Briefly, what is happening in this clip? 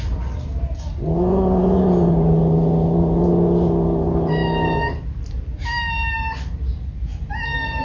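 Cats in a standoff.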